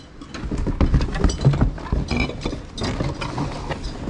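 Household decor being rummaged through in a cardboard box: cardboard rustling and scraping, with many light knocks and clinks of glass and plastic items being moved.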